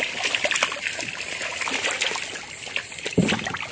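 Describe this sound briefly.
Farmed frogs crowded in a shallow, water-filled pen stirring and hopping, giving many small scattered splashes and trickling water.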